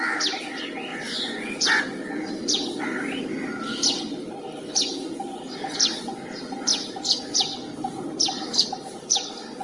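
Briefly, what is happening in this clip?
A small bird chirping.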